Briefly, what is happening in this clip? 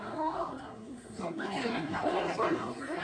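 Speech only: several people talking, their voices overlapping in chatter.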